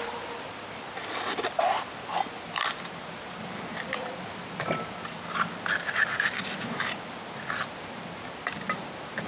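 Scattered small clicks and snips, like handwork with a tool, coming irregularly, with the sharpest one about two and a half seconds in.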